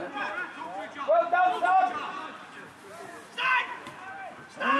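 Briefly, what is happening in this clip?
Spectators' voices: men talking and calling out with indistinct words.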